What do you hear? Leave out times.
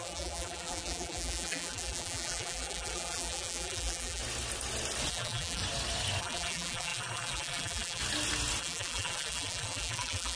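Battered enoki mushroom clusters deep-frying in hot oil: steady sizzling.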